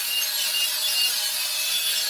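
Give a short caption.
Handheld angle grinder running with its abrasive disc worked along the edge of a metal rack rail: a steady high-pitched grinding hiss over a whining motor tone.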